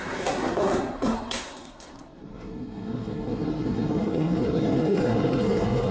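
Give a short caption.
Diecast toy monster trucks rolling down plastic race track.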